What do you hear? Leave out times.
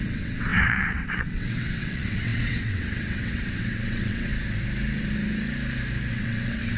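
ATV engine running with its pitch rising and falling as the throttle is worked.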